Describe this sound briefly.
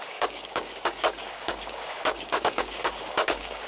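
Pistols fired by several shooters at once.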